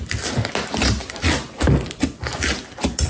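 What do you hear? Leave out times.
Hands squishing, pressing and folding a large mass of glossy slime, giving a dense run of wet clicks and crackles.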